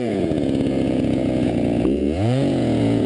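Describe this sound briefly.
Two-stroke chainsaw cutting through a fallen tree trunk.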